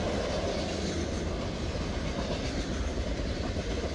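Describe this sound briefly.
Freight train rolling past at speed, its boxcars, tank cars and covered hoppers passing close by: steel wheels running on the rails, loud and steady.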